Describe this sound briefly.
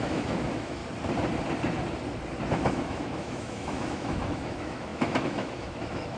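JR Kyushu 787 series electric limited express train running through a station without stopping.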